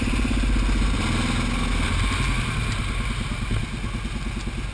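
Quad ATV engine running at low revs, a steady pulsing throb that gradually fades.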